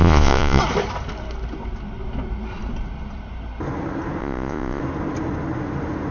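Car crash heard from inside the car: loud crunching impacts and debris striking the car in the first second, fading into road noise. About four seconds in it switches to the steady hum of a car cruising on a highway.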